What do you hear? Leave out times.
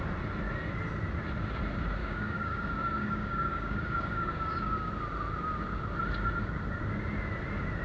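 Motorbike riding along a road: a steady low rumble of wind and road noise, with a thin high whine that wavers slowly in pitch as the speed changes.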